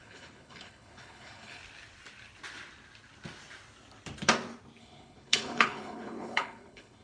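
A few sharp knocks from a wooden foosball table's rods and ball about three and a half and four and a half seconds in, then a short burst of clattering play about five and a half to six and a half seconds in.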